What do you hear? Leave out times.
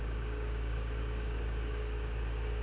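Compact four-wheel-drive tractor's engine idling steadily just after being started.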